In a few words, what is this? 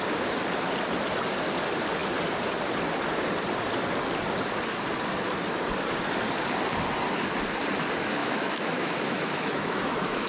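creek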